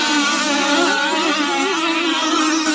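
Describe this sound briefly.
Several 29cc two-stroke petrol-engined RC tunnel catamaran powerboats racing at full throttle. Their high-pitched engines buzz together over the hiss of spray, and each engine's pitch wavers as it bounces over the water and turns.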